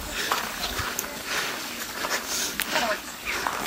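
Footsteps on a packed-snow trail, a walker's steady pace of roughly two steps a second.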